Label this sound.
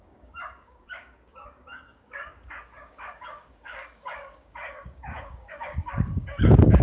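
dog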